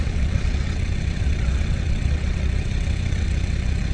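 Off-road SUV engine running steadily at low revs, with no revving.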